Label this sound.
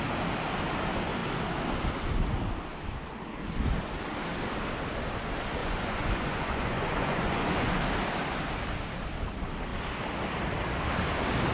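surf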